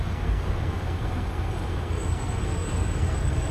Fuqian Rd., Miaoli City - Next to the tracks
The train runs through, Next to the tracks, Bird sound, Traffic sound
Zoom H2n MS+XY +Spatial audio
Miaoli County, Taiwan, March 2017